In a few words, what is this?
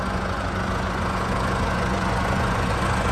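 tractor engine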